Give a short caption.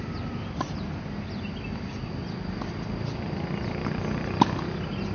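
A tennis ball being hit by rackets and bouncing on the hard court during a rally: a few sharp pops.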